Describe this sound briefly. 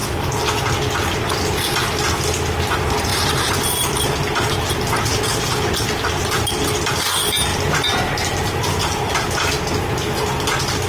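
Steel brush-guard parts, nuts and washers clinking and scraping on a concrete floor as the guard is unbolted by hand.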